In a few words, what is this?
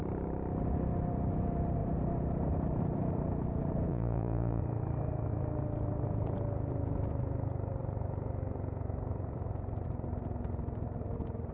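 motorcycle engine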